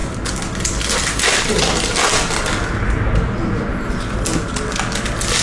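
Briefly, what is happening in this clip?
Foil wrappers of Topps Chrome baseball card packs crinkling and tearing as the packs are opened by hand. The crackles come irregularly, with a few louder rips now and then.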